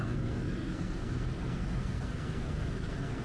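Steady low rumble of street traffic, with a vehicle engine's hum dying away in the first moment.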